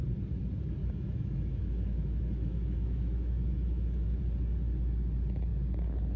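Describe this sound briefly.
Cabin noise of an Embraer 190 airliner on final approach, heard from a window seat beside the wing and engine: a steady rush of airflow and the drone of its turbofan engines.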